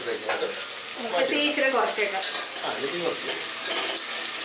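Hot oil sizzling in a pressure cooker as fried masala chicken pieces are lifted out with a metal ladle to drain.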